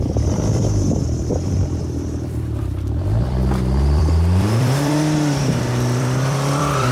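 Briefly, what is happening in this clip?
Turbocharged Chrysler PT Cruiser's four-cylinder engine running under throttle as its front wheels spin in loose dirt.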